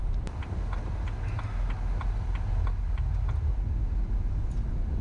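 Steady low road and engine rumble inside a BMW X1's cabin while it is being driven, with a run of light, irregular clicks over the first three and a half seconds.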